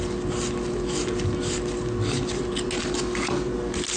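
Baseball trading cards sliding and rubbing against each other as a stack is handled and sorted: a soft, scattered rustle. About four seconds in, foil card-pack wrappers start crinkling loudly.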